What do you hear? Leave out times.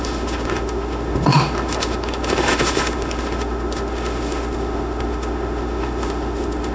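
A utensil knocking and scraping against a ceramic bowl in a few separate clinks.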